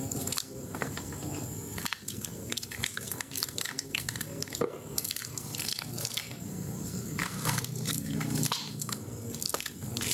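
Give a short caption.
Hands squeezing and kneading soaked, mushy Dermythol Green soap and thick lather in a plastic basin: continuous wet squishing with dense crackling and popping of the foam.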